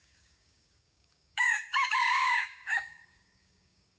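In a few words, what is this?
rooster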